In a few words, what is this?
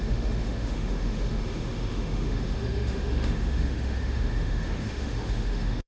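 room noise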